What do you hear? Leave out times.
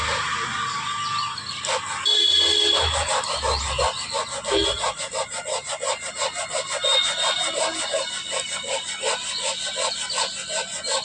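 Hand sanding of a carved wooden panel: abrasive rubbing on wood, first as a continuous rub.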